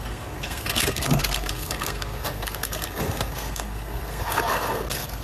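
Cloth rustling and small clicks as a jacket is pulled on over a uniform and the ID lanyard is handled, with a short thump about a second in.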